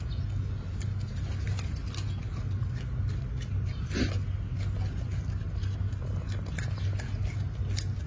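A young monkey chewing and tearing crisp lettuce leaves: a run of small crunchy clicks, over a steady low hum. One louder, brief noise about four seconds in.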